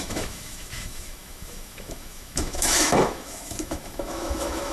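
Handling sounds from a hand on the battery-and-UPS rig on its cart: light rustles and knocks, with a louder rustle ending in a sharp clack about three seconds in.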